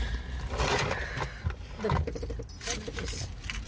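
Small metal items jingling and clicking, with rustling, as a handbag is rummaged through.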